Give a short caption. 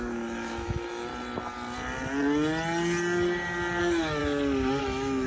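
The 20cc engine of a homemade RC profile plane running in flight.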